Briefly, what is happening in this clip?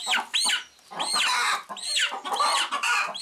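Chickens clucking and calling almost without pause, many short high calls that rise and fall, overlapping one another.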